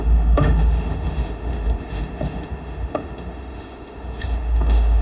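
Scattered light clicks and taps of a spoon against a pan and a glass serving dish as meatballs in sauce are spooned in, over a low hum that cuts off near the end.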